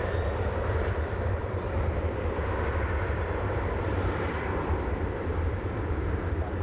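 Twin jet engines of a Boeing 767-300 airliner at takeoff power during its takeoff roll: a steady, loud rumble, heaviest in the low end.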